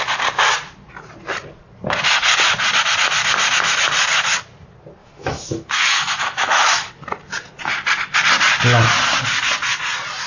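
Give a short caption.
Hand-sanding dried smoothing filler on a wall with a P150-grit foam sanding pad: quick back-and-forth scratching strokes.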